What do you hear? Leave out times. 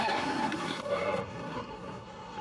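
Workshop ambience with a machine running and a faint steady whine, broken by short pitched toots several times, like distant vehicle horns.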